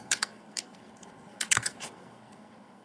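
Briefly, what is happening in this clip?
Typing on a computer keyboard, faint.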